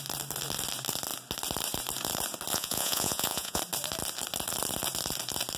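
Ground firework burning on pavement, crackling with a rapid, irregular stream of sharp pops.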